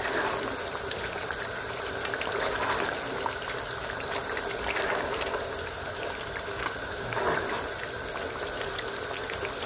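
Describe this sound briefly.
Curry goat's thick gravy simmering and bubbling in a pan, with a ladle stirring through the stew now and then.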